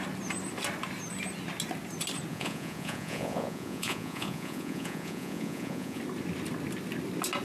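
A Doberman gnawing a frozen raw chicken quarter in a stainless steel bowl, making irregular sharp crunches and clicks of teeth on meat, bone and bowl. A faint low steady hum runs underneath.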